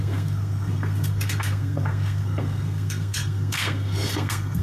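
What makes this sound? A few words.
room tone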